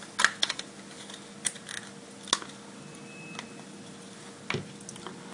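Light, irregular clicks and taps of small plastic keypad parts being handled and pressed back into place.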